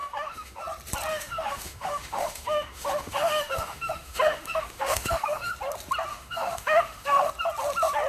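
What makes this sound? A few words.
animal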